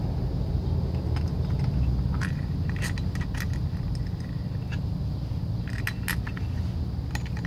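Small metallic clicks and clinks of an Allen key working the hex screws out of a four-stroke trimmer engine's rocker cover: a short cluster about two and a half seconds in, a sharper pair about six seconds in, and a couple of single ticks near the end, over a low steady rumble.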